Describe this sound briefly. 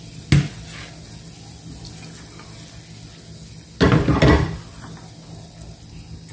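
Raw pork knuckle pieces being pushed off a plastic bowl with a spatula into a pan of boiling broth.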